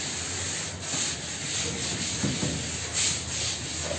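Chalkboard duster wiping chalk off a chalkboard, a dry rubbing swish in repeated strokes.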